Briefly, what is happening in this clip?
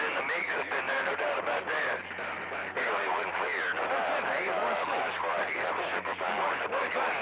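CB radio receiving channel 28 (27.285 MHz): voices of long-distance skip stations come through static and distortion, too garbled to make out, with steady tones humming under them.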